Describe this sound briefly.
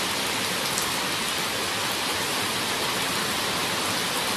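Steady rain falling through forest canopy, a dense even hiss with scattered sharp taps of single drops landing close by.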